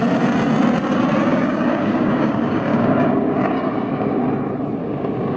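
F-16 fighter jet's engine roar, fading as the jet moves away. The high hiss dies off first, leaving a lower rumble near the end.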